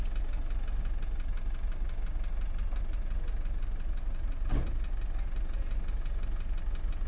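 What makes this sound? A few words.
truck engine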